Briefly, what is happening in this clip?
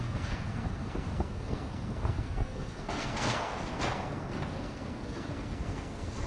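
Steady din of confectionery production-line machinery, conveyor belts and processing machines running.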